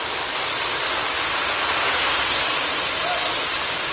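Steady outdoor city-street noise, an even hiss-like wash of distant traffic and general street sound with no distinct events.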